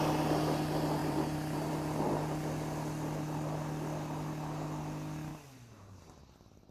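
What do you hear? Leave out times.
STIHL MM-55 Yard Boss's two-stroke engine driving its power broom.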